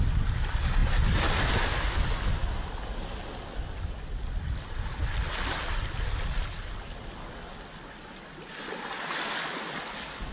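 Small waves breaking and washing up a sand-and-pebble shore, a hissing swell about every four seconds (three in all). Wind rumbles on the microphone in the first half, then drops away.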